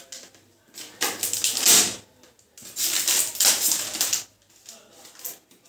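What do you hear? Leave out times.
Thin plastic packaging bag and tape crinkling and tearing as they are pulled off a fan base and pole.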